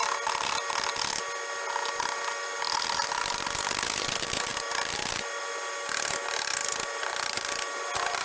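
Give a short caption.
Razor blade scraped hard by hand across a car windshield, flaking off cured windshield-repair resin: a run of rasping strokes in quick bursts with short pauses.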